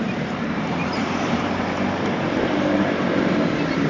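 Motorbike engine running steadily, with wind and road noise as the bike rides along.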